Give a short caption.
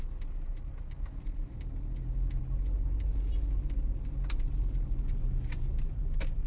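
A car driving on a city road, heard from inside the cabin: a steady low rumble of engine and road noise, with small clicks and rattles.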